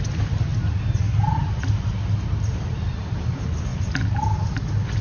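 Outdoor ambience: a steady low rumble with scattered small clicks and rustles, and two short calls, alike and about three seconds apart, from an animal.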